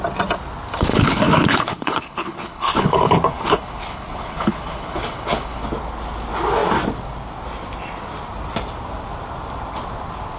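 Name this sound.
camera handling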